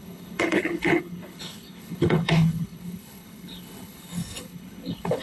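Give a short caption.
Handling noises of a clear plastic spider transport box: scattered taps, knocks and rustles as it is gripped and moved.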